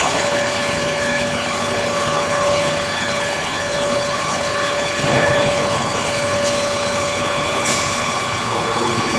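The River Don Engine, a 1905 Davy Brothers 12,000 hp reversing steam mill engine, running with a steady mechanical hum and a few short hisses of steam, the clearest about seven and a half seconds in.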